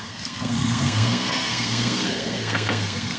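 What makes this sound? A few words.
car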